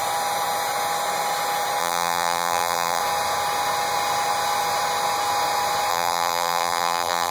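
Electric heat gun running steadily: a constant rush of blown air with a steady whine, held on heat-shrink tubing over a soldered wire splice.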